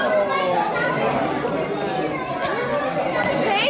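Several voices chattering over one another in a room, with a child's short high-pitched rising cry near the end.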